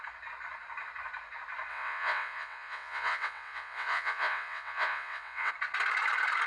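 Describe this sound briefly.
A sound-fitted N gauge diesel locomotive model standing still, with a steady engine-idle sound coming from its small speaker. A run of clatter comes first.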